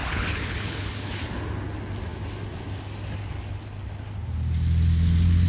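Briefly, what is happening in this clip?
Steady rushing noise from a steam locomotive passing beneath a bridge, its exhaust steam billowing around.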